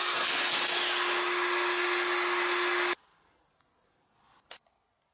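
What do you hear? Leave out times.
Makita 18V brushless cordless circular saw winding up with a short rising whine.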